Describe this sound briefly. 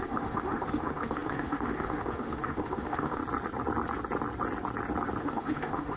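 Thin, flour-dredged pieces of deer backstrap sizzling steadily in hot grease in a cast-iron skillet.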